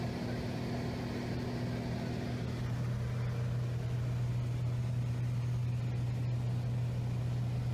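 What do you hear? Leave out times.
Light aircraft's piston engine and propeller droning steadily, heard from inside the cabin.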